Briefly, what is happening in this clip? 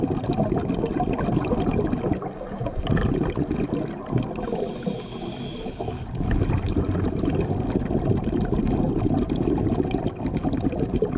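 Scuba diver breathing through a regulator underwater.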